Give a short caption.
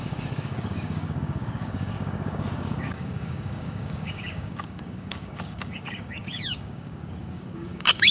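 Rose-ringed (ringneck) parakeet giving short, sharp, shrill calls.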